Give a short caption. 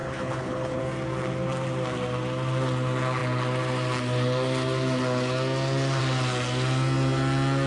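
Ruris RXi 3000 cordless battery lawn mower running while cutting grass: a steady whine from its electric motor and spinning blade.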